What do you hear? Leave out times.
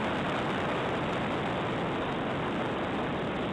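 Steady, even rush of wind over the onboard camera of a Reely Wild Hawk RC glider in flight, with no motor whine.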